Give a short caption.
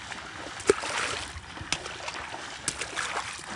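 Lake water splashing and sloshing as a person wades through it, beating the water to drive fish toward a gill net.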